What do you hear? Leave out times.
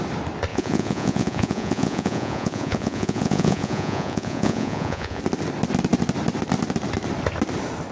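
Fireworks display in a dense, unbroken barrage of aerial shell bursts and crackling.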